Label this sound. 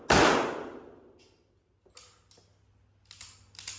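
pistol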